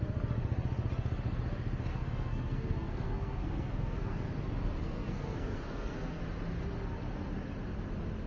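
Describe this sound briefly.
Steady outdoor street noise dominated by motor-vehicle traffic, with faint voices in the background.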